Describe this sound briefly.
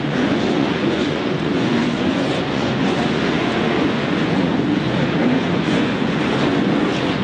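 Motocross dirt bikes racing around a supercross track, their engines revving up and backing off continuously as the riders throttle through corners and jumps. More than one bike is heard at once.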